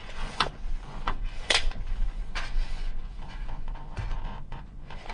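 Scattered light clicks and knocks as a metal tape measure is handled against wooden ceiling joists.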